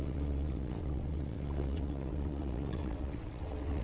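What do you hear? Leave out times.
Sportfishing boat's engine running at a steady drone, with a few faint clicks.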